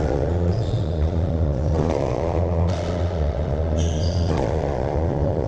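Squash rally: the rubber ball knocked by rackets and thudding off the court walls every second or so, with court shoes squeaking briefly on the wooden floor near the start and again about three and a half seconds in. A steady low rumble runs underneath.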